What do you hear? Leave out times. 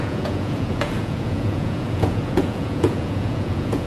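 Irregular sharp knocks and clacks of kitchen work, about a dozen, over a steady low rush of kitchen background noise.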